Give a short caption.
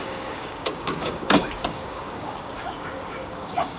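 A few scattered sharp taps and feather rustles from a golden pheasant perched on a person's arm.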